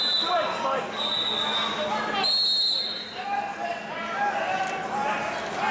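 Three short, high whistle blasts in the first three seconds, over the steady chatter of a crowd in a gymnasium.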